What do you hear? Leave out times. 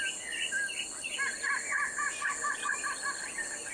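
Wild natural ambience: many birds chirping and calling over a steady high-pitched insect drone.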